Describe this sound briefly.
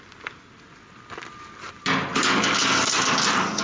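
Steel tape measure run out along a corrugated iron sheet and reeled back in.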